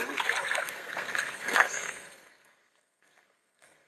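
Hands digging in wet mangrove mud and shallow water, with squelching and sloshing for about two seconds before the sound cuts out abruptly.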